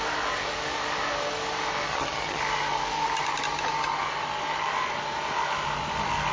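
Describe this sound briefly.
Small 12-volt DC clip-on fan running with a steady hum.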